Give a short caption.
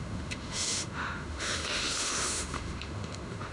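Close-miked chewing of spicy instant noodles, with many small wet mouth clicks and smacks.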